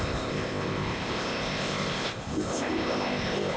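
A steady engine-like drone, with a voice heard briefly in the second half.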